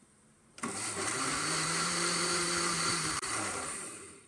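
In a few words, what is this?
blender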